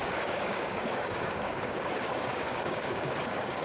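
Water gushing steadily from a tube well's outlet pipe into a concrete tank, with a person splashing while swimming in it.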